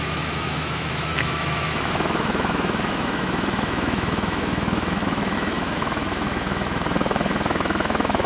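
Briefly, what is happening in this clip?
Flight-line aircraft noise: a steady low machine hum.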